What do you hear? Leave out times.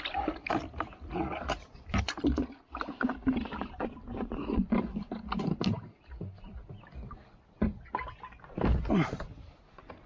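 Kayak paddling.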